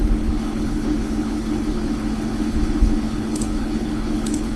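Steady low electrical hum and hiss of background room noise, with two faint mouse clicks in the last second and a half.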